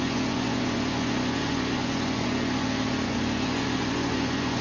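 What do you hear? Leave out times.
Linhai ATV engine, mounted bare in the stripped frame, idling steadily with a constant hum.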